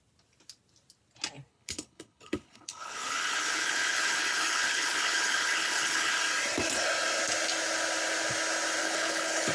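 A few clicks and knocks of handling, then a handheld craft heat gun is switched on about two and a half seconds in: its fan spins up with a brief rising whine and settles into a steady whir with a faint hum, drying the freshly painted wooden beads.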